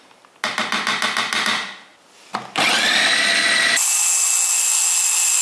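Food processor blending dates and almonds with cacao and nut butter. A quick rattling run of about ten pulses comes first. Then the motor spins up with a rising whine and runs on steadily at a high pitch as the mixture turns to paste.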